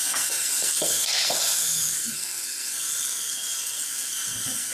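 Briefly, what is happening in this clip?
Traxxas DR1 coaxial RC helicopter's electric motors and twin rotors whining steadily at a high pitch in flight.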